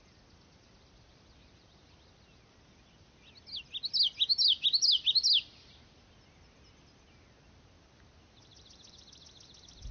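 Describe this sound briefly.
Birds calling.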